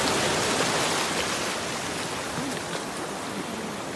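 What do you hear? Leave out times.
Surf breaking and washing over a rocky shore, a steady rushing hiss that slowly eases.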